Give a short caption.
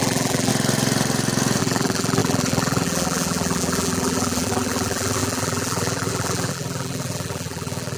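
Lawn mower's small petrol engine running steadily at high revs, now holding its speed after its carburettor diaphragm has been cleaned.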